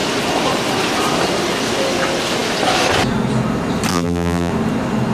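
Steady sizzling hiss of chicken deep-frying in oil, which cuts off suddenly about three seconds in. Then raw chicken drumsticks are worked by hand in batter in a steel bowl, with a few short wet squelches and clicks.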